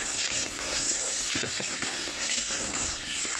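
Cross-country skis sliding over snow, with ski or pole strokes landing about once a second.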